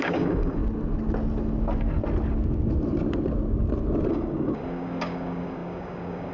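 Skateboard wheels rolling over stone paving with a steady rumble, broken by a few sharp clacks of the board; the rolling stops about four and a half seconds in, leaving a low hum.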